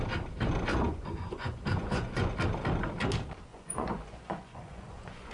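A long file rasping the end of a dogwood branch clamped in a bench vise, shaping it down to fit as a tool handle, with repeated back-and-forth strokes about two or three a second. The strokes stop about three seconds in, and softer knocks and handling follow.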